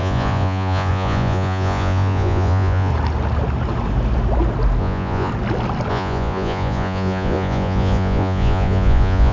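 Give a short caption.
Steady rush of shallow floodwater flowing across a street and around sandbags, with wind on the microphone adding a low rumble.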